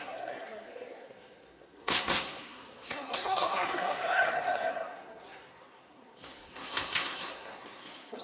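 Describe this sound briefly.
Airsoft guns firing in quick bursts of sharp cracks.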